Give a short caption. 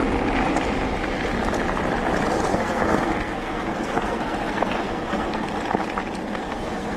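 Electric mountain bike riding along a gravel and dirt forest track: steady rumble and crunch of the tyres on the loose surface.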